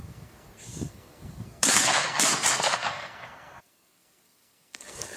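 A shotgun shot about two seconds in, its sound trailing off over about two seconds before cutting off abruptly.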